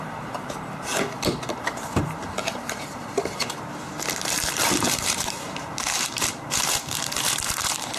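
A cardboard box being opened, with a few light clicks and scrapes from the flaps. From about three and a half seconds in comes a stretch of dense crinkling as the clear plastic bag around the phone is handled.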